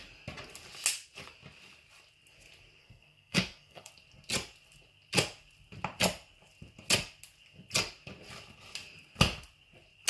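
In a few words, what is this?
slime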